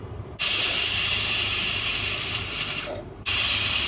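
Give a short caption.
Steam hissing steadily out of a pressure baker as it cooks on high heat on an induction cooktop. The hiss comes in several stretches that start and stop abruptly, with short quieter gaps between them.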